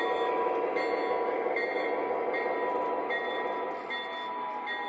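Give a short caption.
O gauge model diesel locomotive running on three-rail track: a steady mechanical hum with a constant whine.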